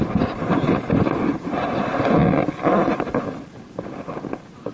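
Close rustling and scraping of dog fur brushing the microphone, with scattered sharp clicks and nibbling sounds as one dog works its muzzle through another dog's coat. Loudest about a second in and again around two and a half seconds, dying down near the end.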